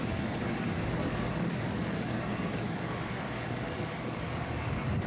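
Steady city street noise: a constant traffic rumble with faint voices underneath.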